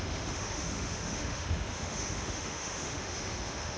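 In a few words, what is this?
cricket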